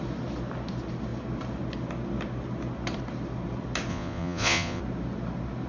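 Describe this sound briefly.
Plastic clicks from the laptop's screen bezel and touch panel being pressed into the lid.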